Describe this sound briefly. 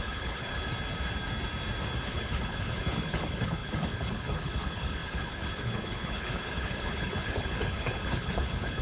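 Freight train of railway tank cars rolling past: a continuous rumble of wheels on rails, with a few thin, steady high ringing tones running through it.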